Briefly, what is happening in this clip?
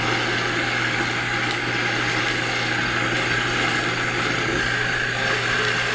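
A few knocks and scrapes of a spatula and a blender jar.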